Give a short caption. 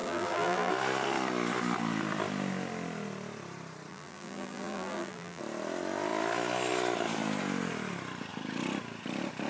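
Go-kart engine running while the kart drives, revving up and easing off several times with its pitch climbing and falling.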